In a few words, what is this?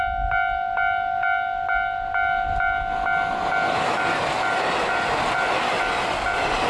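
train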